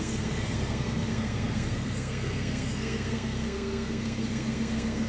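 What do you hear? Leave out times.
JCB 535-140 Loadall telehandler's diesel engine running steadily under hydraulic load as the telescopic boom extends and lowers a pallet.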